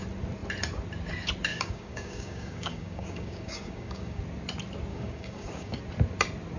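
Metal spoon scraping and clicking against a ceramic plate as food is scooped, in scattered single clicks with the sharpest near the end, over a steady low hum.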